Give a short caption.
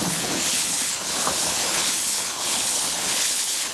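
Narrow-gauge side tank steam locomotive No. 823 'Countess' hissing loudly, steam blowing from its open cylinder drain cocks.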